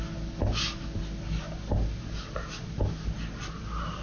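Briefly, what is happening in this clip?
Apple Pencil tip drawing on an iPad's textured screen protector: short scratchy strokes.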